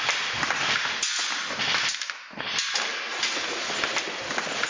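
Sustained rapid gunfire: many sharp cracks in quick succession over a constant noisy din, easing briefly about two and a half seconds in.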